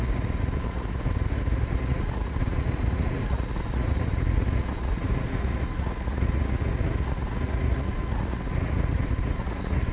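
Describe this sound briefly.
Small camera drone's motors and propellers whirring steadily, a high whine held over a fluttering low rumble of air buffeting its onboard microphone.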